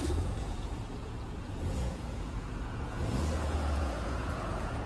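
A Suzuki car's engine running, heard from inside the cabin. It is revved up twice, rising in pitch about two and three seconds in.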